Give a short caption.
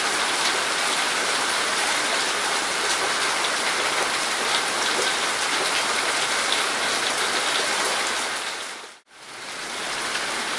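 Steady rain falling on grass and leaves, an even, dense hiss.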